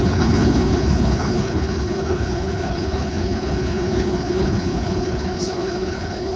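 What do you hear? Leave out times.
Covered hopper cars of a grain train rolling past at close range: a steady rumble of steel wheels on the rails, with a faint held whine over it and scattered light clicks.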